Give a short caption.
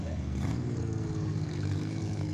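Rally car engines running and revving as the cars drive past, with pitch rising and falling, mixed with the voices of onlookers.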